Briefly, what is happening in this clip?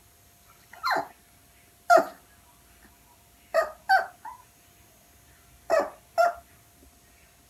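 Small puppy barking in short, sharp yips in clusters of two or three.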